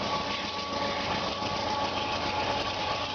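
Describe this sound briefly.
GE AC4400CW diesel-electric locomotives of a long container train running past close by.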